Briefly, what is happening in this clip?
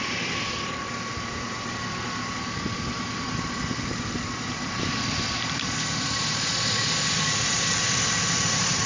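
GM 4.8-litre Vortec V8 idling steadily.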